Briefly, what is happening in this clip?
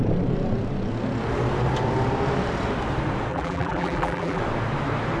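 Steady street traffic noise, an even background hum.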